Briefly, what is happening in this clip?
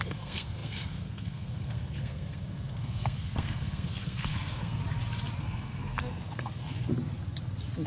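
Outdoor ambience with a steady low rumble and scattered small clicks.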